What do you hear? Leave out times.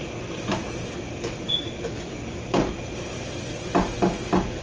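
A plastic slotted spoon stirs papaya cubes in boiling sugar syrup and knocks against the non-stick pan. Scattered taps.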